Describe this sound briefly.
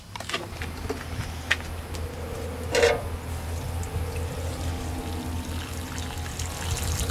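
Water pouring and trickling onto dried, cracked clay in a shallow dish, soaking it back into slip.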